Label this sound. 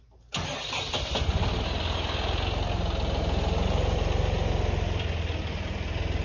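sawmill engine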